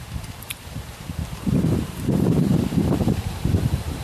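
A man sniffing beer in a glass mug with his nose close to the rim: a run of short sniffs, several a second, in the second half.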